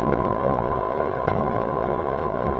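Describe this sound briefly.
Steady wind and road noise on the microphone of a camera mounted on a road bicycle riding at about 30 km/h, with road traffic passing.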